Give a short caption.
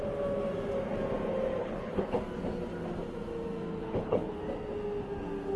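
Seibu 6000 series train's Hitachi GTO-VVVF inverter and traction motors heard from inside the car, their whine falling slowly in pitch as the train slows toward its station stop. Wheel and rail running noise underneath, with a couple of rail-joint knocks.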